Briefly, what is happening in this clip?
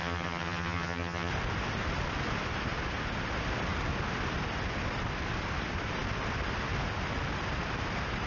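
Steady rush of wind on the microphone of a camera mounted on a moving motorcycle, mixed with tyre and road noise, even and unbroken throughout.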